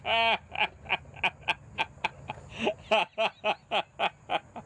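A man laughing hard: a long run of quick "ha" pulses, about four or five a second, with one drawn-out pulse near the start and a short break midway, stopping just before the end.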